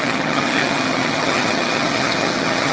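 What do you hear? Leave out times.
Fire engine running steadily: a constant engine drone under an even rushing noise.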